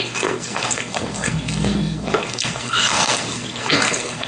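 A person chewing crispy fried chicken, with irregular crunches and wet mouth clicks.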